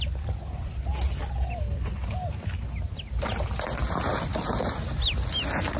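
Pekin ducklings peeping at a nest, short high arched peeps that come thickest in the second half, over rustling of the straw as they move under the hen. A few lower, softer calls come in the first half, and there is a sharp tick about three and a half seconds in.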